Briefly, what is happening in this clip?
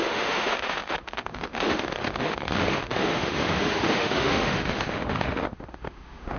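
Wind buffeting the microphone of a moving vehicle, mixed with road and vehicle noise.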